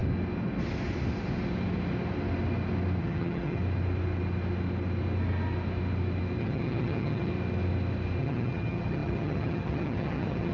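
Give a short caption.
An Indian Railways ALCO diesel locomotive's engine runs with a steady low drone as the train rolls by, over a constant rumble of wheels and track.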